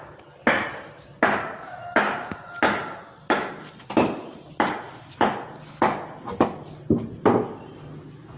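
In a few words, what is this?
wood strikes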